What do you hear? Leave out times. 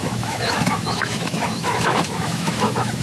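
A German shepherd and a Siberian husky puppy play-fighting, heard faintly as scattered growls, grunts and panting.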